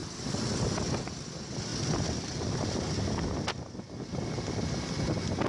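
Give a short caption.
Wind buffeting the microphone of a moving motorbike over the running engines of small motorbikes.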